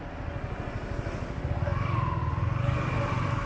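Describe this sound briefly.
Motorbike riding through city traffic.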